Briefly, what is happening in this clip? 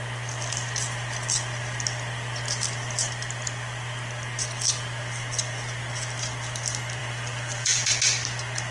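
Plastic MRE jelly pouch being handled and squeezed: faint crinkles and scattered small clicks.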